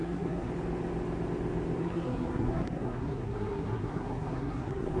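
Steady low hum from an unseen appliance or machine in the room, with a faint, thin, broken whine from an English bulldog puppy about three to four and a half seconds in.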